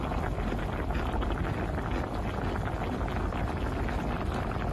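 Budae-jjigae (Korean army stew) boiling in a pan on a portable butane stove: a steady bubbling made of many small pops.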